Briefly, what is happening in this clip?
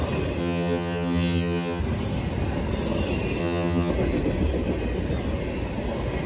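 Diesel freight train passing close by.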